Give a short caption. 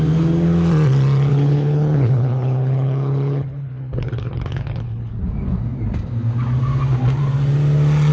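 Rally cars driven flat out on a tarmac special stage, passing one after another in about four loud stretches; each engine climbs in pitch through a gear and drops at every upshift.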